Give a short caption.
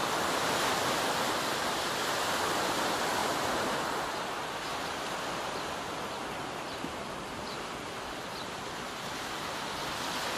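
Small ocean waves breaking and washing up a sandy beach.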